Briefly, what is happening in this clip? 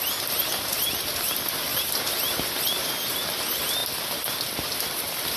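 Steady rain falling.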